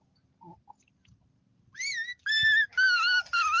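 An animal's high-pitched, wavering calls, four in quick succession starting about halfway through, after a quiet first half.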